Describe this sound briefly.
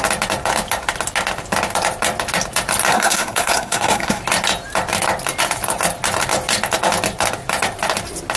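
Rainwater dripping and splashing from a gutter onto the ground: a dense, irregular run of sharp drips that goes on without a break.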